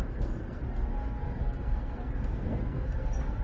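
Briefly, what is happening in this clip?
Tram running along its track, with a steady rumble of wheels on rails and a faint whine that slowly rises in pitch.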